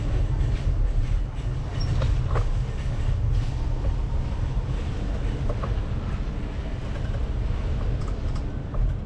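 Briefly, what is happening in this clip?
Wind rumbling on the microphone of a camera riding on a moving bicycle, with the tyres rolling over concrete paving.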